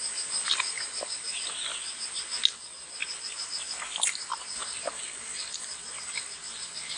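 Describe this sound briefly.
Bamboo-forest insect chorus: a steady high whine and a fast pulsing, cricket-like trill that comes and goes, with short bird chirps scattered throughout.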